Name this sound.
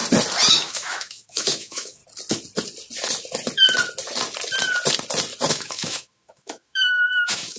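fish scaling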